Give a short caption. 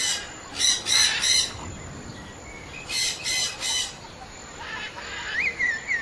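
Birds chirping and calling, with scattered short chirps and sweeping notes.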